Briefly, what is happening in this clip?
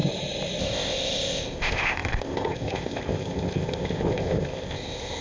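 Scuba diving sound heard underwater through a camera's waterproof housing.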